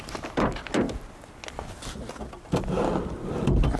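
Handling noises from a Toyota Aygo's body: a couple of light knocks, then a heavy low thump near the end as the rear side door is worked open.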